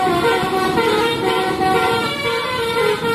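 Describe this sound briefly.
Bus 'telolet' horn of the Basuri type playing a tune.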